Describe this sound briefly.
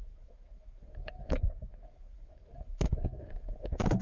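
Underwater sound heard through a camera's waterproof housing: a muffled water rumble and gurgle, with about a dozen sharp knocks and clicks as a diver works a serrated knife at a plastic bag fouled around a yacht's propeller.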